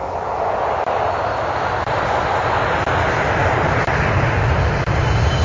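A steady rushing noise like wind or a distant jet, its low rumble growing louder toward the end, with a brief drop-out about once a second.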